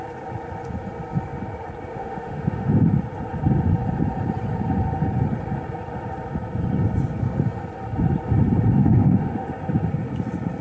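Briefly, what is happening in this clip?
A vehicle engine idling with a steady hum.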